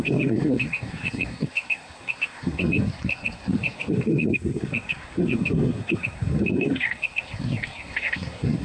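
Quail calling: a steady run of short, high paired chirps, about two pairs a second. About six and a half seconds in it gives way to sharper, more varied chirps. Loud low rustling and buffeting noise comes and goes under the calls.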